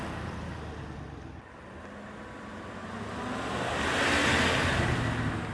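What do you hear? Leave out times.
A 2024 Chevy Silverado 1500 pickup with a 5.3-litre V8 drives past.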